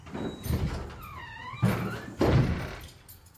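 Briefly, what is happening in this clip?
A house's front door being unlocked and opened: a run of clicks and knocks.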